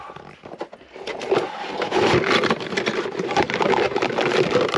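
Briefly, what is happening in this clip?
Plastic packaging of a vinyl model kit rustling and crinkling as the parts are unpacked from their box.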